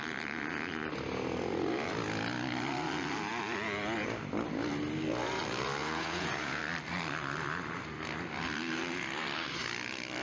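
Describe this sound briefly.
Motocross bike engines revving hard on the track, the pitch repeatedly rising and falling as the riders open and close the throttle.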